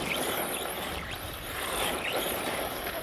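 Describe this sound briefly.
Arrma Senton Mega RC truck's 3421 KV brushless motor whining up and down in pitch as the truck accelerates, brakes and slides on loose dirt, with its tyres spraying dirt and grit. The sound swells and fades over several passes.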